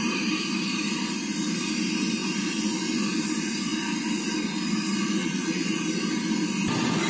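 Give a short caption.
Hot oil sizzling steadily in a large pan as battered fritters deep-fry.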